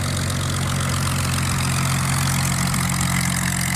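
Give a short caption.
Curtiss P-40 Warhawk's V12 piston engine running at low taxi power as the fighter rolls past on the runway.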